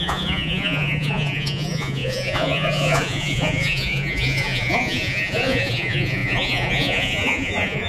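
Many caged cucak hijau (green leafbirds) singing at once: a dense, unbroken chorus of overlapping high chirps and trills.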